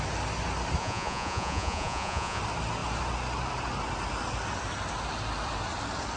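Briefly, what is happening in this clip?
Street traffic noise on a wet city road: a steady wash of passing cars. It grows louder.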